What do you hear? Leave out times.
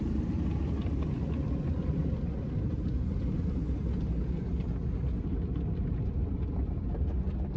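Tunnel car wash heard from inside the car: Belanger wash brushes and cloth strips slapping and scrubbing over the glass and body, with spraying water and a deep steady rumble.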